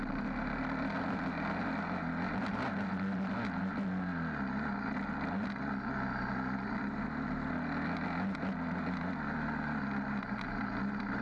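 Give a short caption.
Suzuki LTR 450 quad's single-cylinder four-stroke engine running hard, its revs rising and falling again and again with the throttle. It is heard up close from the front bumper.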